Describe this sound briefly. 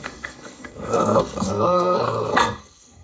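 Two-month-old American Bully puppies growling, with clicking and rustling in wood shavings.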